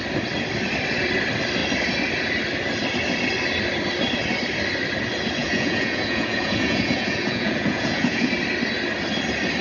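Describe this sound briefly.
Freight cars rolling past: a steady rumble and clatter of steel wheels on rail, with a thin high wheel squeal.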